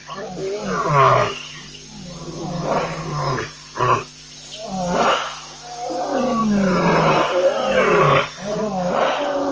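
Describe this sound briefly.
Lion roaring.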